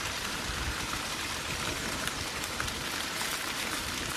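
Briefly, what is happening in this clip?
Turkey bacon sizzling on the griddle of a Camp Chef propane camp stove, with peppers frying in a cast-iron skillet beside it: a steady sizzle with fine crackles.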